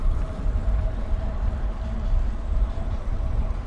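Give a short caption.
Wind buffeting the microphone and rolling road noise of a bicycle riding along, steady throughout, with a thin steady hum underneath.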